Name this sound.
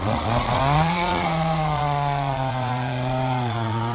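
chainsaw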